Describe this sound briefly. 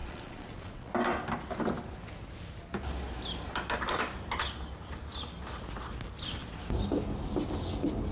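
Scattered clicks, knocks and light scraping from hand tools and plastic clips as an Acura Integra's front bumper cover is fastened on, over a faint low hum.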